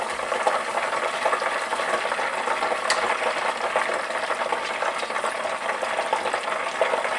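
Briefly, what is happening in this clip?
Pork chop deep-frying in hot oil in a Presto deep fryer.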